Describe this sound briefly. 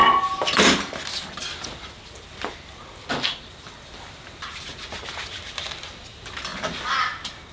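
Metal clanking from the loaded weight of a cable-and-pulley vector wrench setup.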